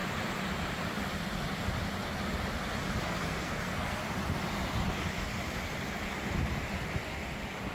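Mountain creek rushing and cascading over rocks: a steady rush of water.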